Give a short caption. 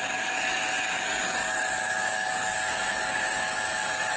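Electric grinder running steadily, its wheel grinding the edge of a circular steel carton-cutter blade: a continuous high whine over a grinding hiss.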